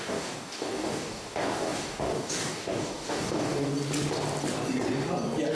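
Footsteps on a hard floor with indistinct voices, as people walk through and set off a tripwire.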